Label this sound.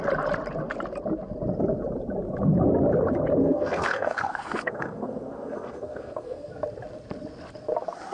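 waterfall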